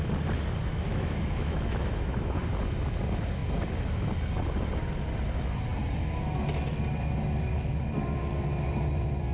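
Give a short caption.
Harley-Davidson V-twin motorcycle engine running on the move, with wind noise on the microphone.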